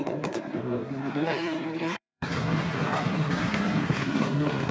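Rally cars at full throttle. The first is a pitched engine note with several sharp cracks near the start. After a brief cut to silence about two seconds in, a Citroën DS3 rally car runs hard, a dense, rough engine sound at a steady loud level.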